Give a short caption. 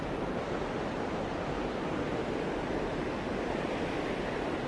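Mountain stream water rushing steadily, an even unbroken hiss of flowing water.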